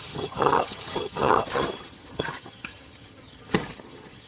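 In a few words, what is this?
grinding stone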